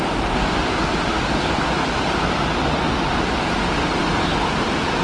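River water rushing steadily, an even hiss with a low rumble underneath.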